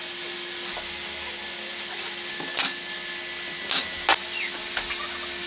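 Three sharp wooden knocks, the second and third close together, as small pine sticks of a bird house are knocked together while being set in place.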